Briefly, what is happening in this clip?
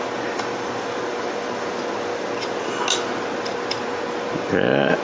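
A carving knife pushed by the thumb, cutting small chips from a wooden rifle stock: a few faint sharp clicks.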